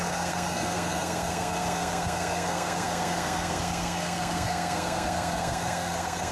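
A steady low hum with a faint, even whine held above it, and a few soft knocks of handling.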